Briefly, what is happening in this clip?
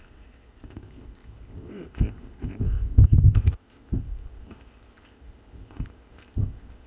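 Kayak paddling on a lake.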